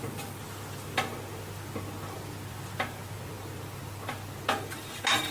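Roxy Priya quartz rod room heater, freshly switched on, giving a faint steady electrical hum while its metal guard and reflector tick irregularly as they warm and expand. About six light ticks, the loudest near the end.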